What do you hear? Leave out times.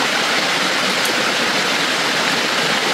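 Steady rushing of flowing water, like a stream.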